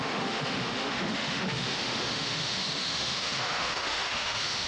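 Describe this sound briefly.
Loud, steady hiss and rush of steam escaping from a wrecked steam locomotive.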